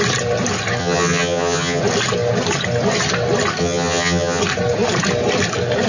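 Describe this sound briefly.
Consul Super Cargo CWL10A top-loading washing machine agitating a load in the rinse water: a steady motor and gearbox hum under continuous sloshing and splashing as the agitator churns the clothes.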